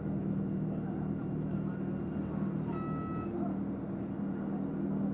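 Car engine and road noise heard from inside the moving car, a steady low drone. A short high tone sounds once about two and a half seconds in.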